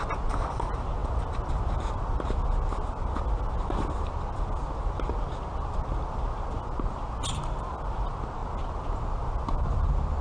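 Tennis ball struck back and forth by rackets in a rally, sharp pocks a few seconds apart, loudest about three and a half seconds in. Under them runs a steady low rumble of wind on the microphone, and a short scraping hiss comes about two-thirds of the way through.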